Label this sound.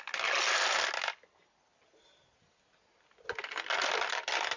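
ceramic balls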